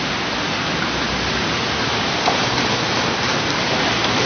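Steady rain falling, an even hiss, with one brief tap a little past halfway.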